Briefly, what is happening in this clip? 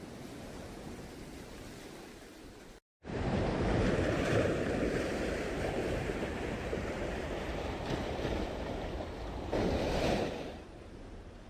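Sea waves washing and breaking, with wind on the microphone.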